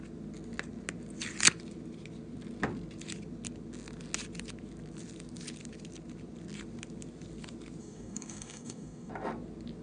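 Hands handling a plastic duck-shaped container and squeezing and pulling soft clay, giving scattered sharp clicks, crackles and squishy tearing sounds. The loudest click comes about one and a half seconds in. A faint steady hum runs underneath.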